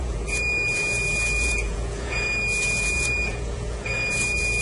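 Electrosurgical cautery unit sounding its steady high activation beep three times, each a little over a second long with short gaps between. Each beep marks a pulse of current as the probe cauterizes the curetted wound base.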